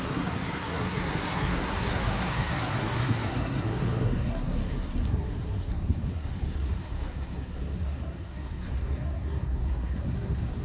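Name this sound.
thunderstorm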